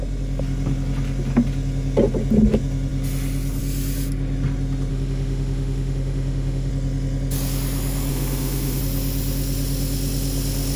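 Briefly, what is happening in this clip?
Airbrush spraying thinned acrylic paint.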